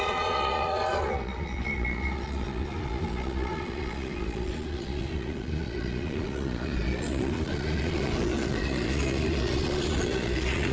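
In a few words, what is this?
freight train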